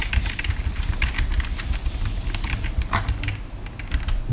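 Computer keyboard keystrokes: irregular typing clicks while text is being edited, over a low steady hum.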